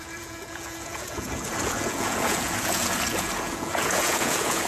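Water splashing loudly from about a second in, as a dog runs through the shallow river, over a steady whine.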